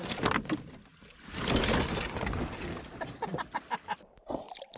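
Knocks and bumps against a canoe's hull and frame as people shift about in it, with a louder rush of noise about two seconds in.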